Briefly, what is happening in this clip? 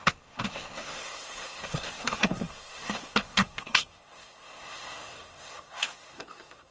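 Close handling sounds: clothing rustling and a run of sharp plastic clicks and knocks as a plastic drink bottle is capped and a plastic storage box lid is handled.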